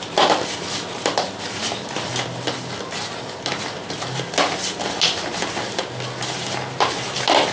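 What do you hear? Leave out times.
Hands mixing and kneading a soft flour dough in a plastic basin: quiet handling noise with scattered taps and knocks against the bowl.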